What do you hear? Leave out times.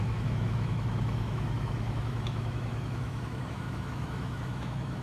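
Homemade electric-motor-driven crank-and-linkage magnet machine running steadily, spinning its scooter-motor generators.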